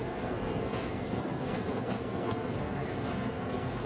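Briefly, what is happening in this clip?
Handheld butane torch hissing steadily as it sears slices of chashu pork on a metal plate, over the steady roar of commercial kitchen burners.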